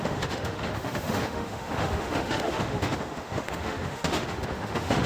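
Wind buffeting the microphone at the open window of a moving passenger train, over the steady running noise of the coach on the track.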